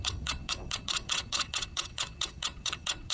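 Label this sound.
ticking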